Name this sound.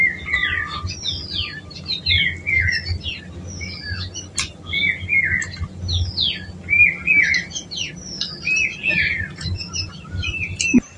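bird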